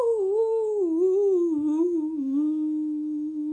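A single voice humming one long unaccompanied note that wavers and slides downward in pitch, then holds steady over the last second or so.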